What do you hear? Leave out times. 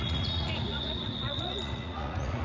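A basketball dribbling and bouncing on a hardwood gym floor during play, with indistinct voices echoing in a large hall. A steady low hum runs underneath, and several short high squeaks come and go.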